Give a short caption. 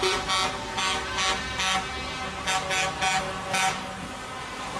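Truck air horns sounding: a held horn note.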